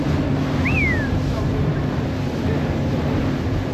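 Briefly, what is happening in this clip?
The outboard engines of a 29-foot SeaVee center-console boat run steadily at cruising speed, with a steady low drone under rushing water and wind buffeting the microphone.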